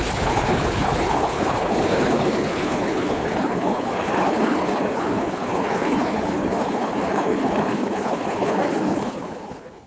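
A train passing close by: steady running noise of wheels on rails, which cuts off suddenly near the end.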